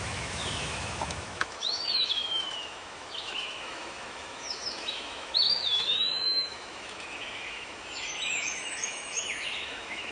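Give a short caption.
Several birds calling and chirping, with repeated whistled calls that swoop down in pitch over a steady background hiss.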